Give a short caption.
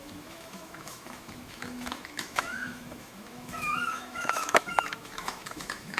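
Papillon puppy eating dry kibble from a bowl.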